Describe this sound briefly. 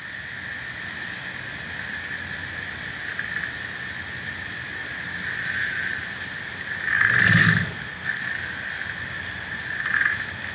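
Water at a floating pontoon pier, heard partly through a hydrophone: a steady high-pitched hum over sloshing water.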